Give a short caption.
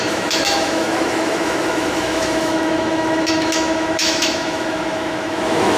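Steady hum of sausage-factory machinery.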